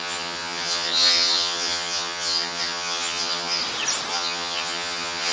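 Small birds singing: a rapid scatter of short, high, downward-slurred notes over a steady background hiss.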